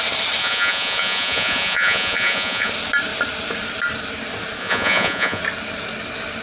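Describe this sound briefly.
Garlic and coriander frying in hot ghee.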